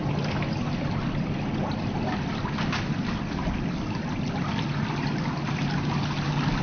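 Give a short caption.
Water welling up from the centre of a shallow floor basin and spreading across it.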